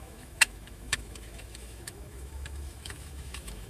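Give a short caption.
Plastic TV remote-control case being handled and pressed shut over its rubber keypad: about five sharp plastic clicks and snaps spread through, with soft rubbing and handling noise in between.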